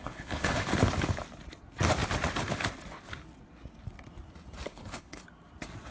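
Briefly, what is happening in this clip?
Paper microwave popcorn bag crinkling and rustling as it is held open and handled, the popped corn shifting inside.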